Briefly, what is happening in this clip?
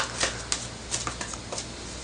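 A tarot deck being shuffled by hand: soft, irregular clicks and slides of cards against each other.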